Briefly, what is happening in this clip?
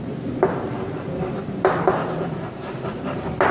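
Chalk writing on a blackboard: a string of sharp, irregular taps as the chalk strikes the board, with faint scratching between them.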